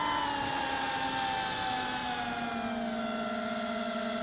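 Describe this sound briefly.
ZMR 250 mini quadcopter's Multistar Elite brushless motors and propellers whining in flight, heard from onboard, several tones over a steady hiss.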